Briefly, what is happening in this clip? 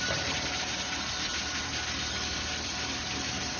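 Yongpeng YP-5A-400 five-axis bridge saw's water-cooled blade cutting through stone slab: a steady, high grinding hiss with no break.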